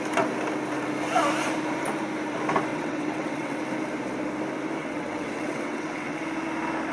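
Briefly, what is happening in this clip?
A Hyundai 160 excavator's diesel engine running steadily with a constant hum while its Ponsse harvester head works the trees.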